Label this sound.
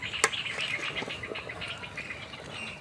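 bird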